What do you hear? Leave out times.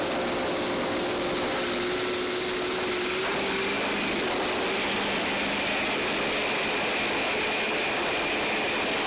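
Supercharged inboard engine of a 26 ft American offshore powerboat running hard under way.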